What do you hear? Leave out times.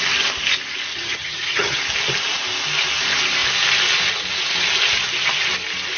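Lamb shanks sizzling in shallow hot oil in a frying pan as they brown.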